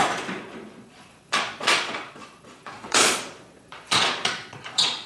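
Electric kiln's door handle and clamps being worked and the heavy door opened: a run of sharp knocks and clicks, the loudest about halfway through, coming closer together near the end.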